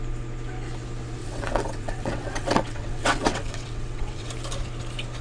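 A few short clicks and knocks from handling a circuit board and its parts, over a steady low hum.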